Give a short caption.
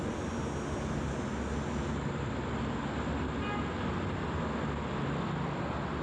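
Distant UH-60 Black Hawk helicopter in flight: a steady, low rotor-blade beat with an engine drone.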